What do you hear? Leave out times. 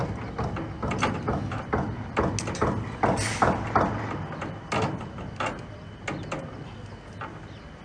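Irregular metallic clicks and knocks from work on a steel rebar mesh and the pipes laid through it.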